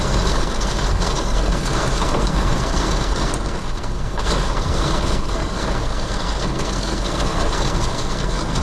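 Heavy wind-driven storm rain lashing a car's windscreen and body, with a steady low rumble underneath and scattered sharp ticks of small hail. It cuts off suddenly near the end.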